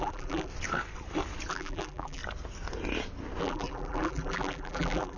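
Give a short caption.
Close-miked crunching and chewing of shaved ice, a rapid, irregular run of crisp crunches that goes on throughout.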